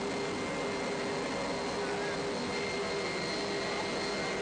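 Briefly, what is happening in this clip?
Helicopter engine and rotors running steadily in cruise flight, heard from inside the cabin: a loud, even drone with a constant high whine over it.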